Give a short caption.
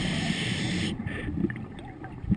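Scuba diver breathing on a regulator, heard underwater through the camera housing.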